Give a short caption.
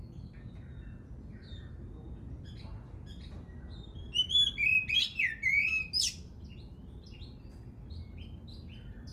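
Oriental magpie-robin singing.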